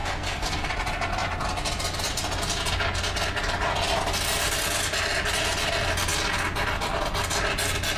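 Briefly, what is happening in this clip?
Can of expanding spray foam being dispensed through its straw nozzle.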